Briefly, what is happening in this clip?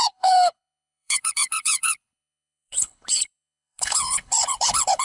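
Dog squeaky toy squeezed again and again in quick bursts of short squeaks, each squeak rising and falling in pitch, with brief silent pauses between bursts.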